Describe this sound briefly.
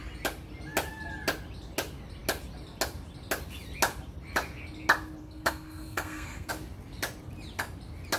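Indian palm squirrel's chipping call.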